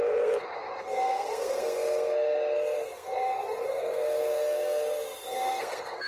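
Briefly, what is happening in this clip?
Small electric motors of a radio-controlled toy wheel loader whining in short spurts, starting and stopping, with quick rising whines as they speed up.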